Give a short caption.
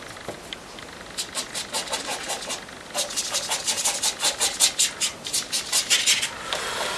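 Watercolour brush on textured watercolour paper.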